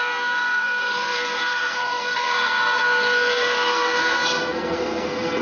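Laguna 25-inch thickness planer cutting a thin board fed through on an MDF sled, taking a light pass. A high, steady whine sets in suddenly as the wood reaches the cutterhead, over the machine's running hum, and eases about four and a half seconds in as the cut ends.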